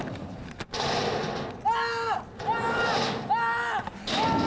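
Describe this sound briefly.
Skateboard wheels rolling on concrete with a coarse rushing noise.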